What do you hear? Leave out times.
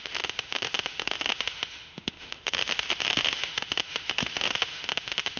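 Motor Mouth multi-shot firework cake firing a continuous barrage: rapid shots and crackling over a steady high whistling.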